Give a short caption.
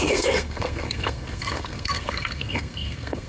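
Eating sounds: chewing, with a metal spoon clicking in a clay bowl of liquid blood soup and small crunches and clicks throughout.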